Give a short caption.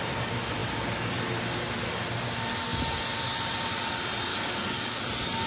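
Circular knitting machines running.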